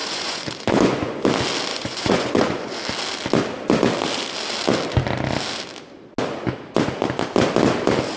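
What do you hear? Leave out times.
Fireworks going off in a dense, continuous barrage of pops and bangs.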